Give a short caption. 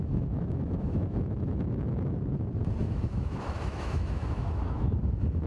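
Strong wind buffeting the microphone as a heavy, steady rumble.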